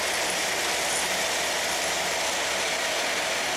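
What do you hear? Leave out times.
Class 69 diesel-electric locomotive under power as it pulls through the station.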